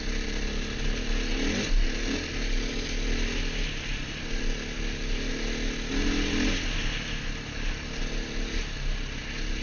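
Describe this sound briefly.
KTM enduro dirt bike engine under way.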